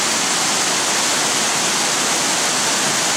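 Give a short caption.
Small waterfalls pouring over mossy rock: a steady, loud rush of falling water.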